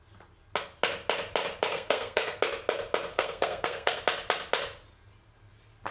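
Small hammer tapping rapidly on an embossed copper-coloured metal sheet fitted over a box, about four to five sharp taps a second with a slight metallic ring. The taps run for about four seconds, stop, and two more follow near the end.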